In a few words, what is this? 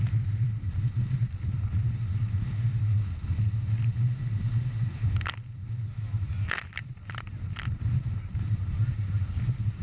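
wind and water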